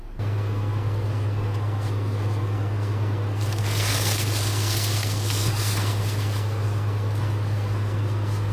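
Steady low hum of a U-Haul box truck's engine idling, heard inside the cab, starting and stopping abruptly about half a second in and near the end. Midway, a fabric windshield cover rustles as it is fitted.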